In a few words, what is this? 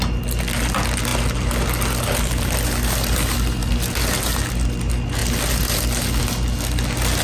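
plastic bag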